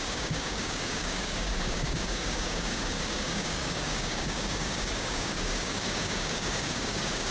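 Close-up rush of river water cascading over rock at the top of a waterfall: a loud, steady churning noise. A few soft low thumps come in the first couple of seconds.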